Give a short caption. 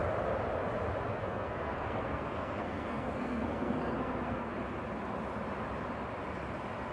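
Jet engines of an easyJet Airbus A320-family airliner roaring steadily during its landing rollout.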